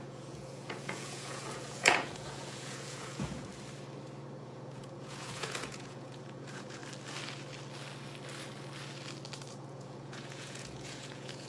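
Brown paper crinkling and rubbing on a stone tabletop under a hand pressing it down over small hard pieces, with a few taps and one sharp knock about two seconds in. A steady low hum runs underneath.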